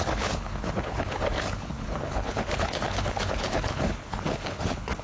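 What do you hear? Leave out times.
Wet hands squeezing and rubbing a bar of soap in a basin of soapy water, the thick lather making a continuous run of quick, irregular squelches, pops and crackles.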